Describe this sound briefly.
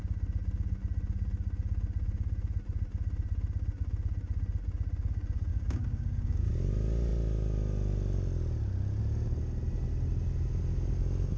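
Triumph Thruxton's parallel-twin engine idling.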